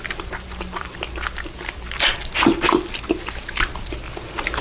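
Close-miked chewing and biting of tender, collagen-rich spicy braised ox foot: wet mouth clicks and smacks. A few louder smacks come about two to two and a half seconds in and again about three and a half seconds in.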